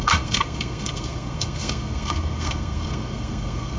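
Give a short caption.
A few scattered light clicks and taps against near silence.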